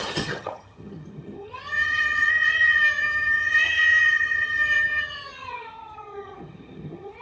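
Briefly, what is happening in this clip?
Water splashing in a plastic basin as a dog paws in it.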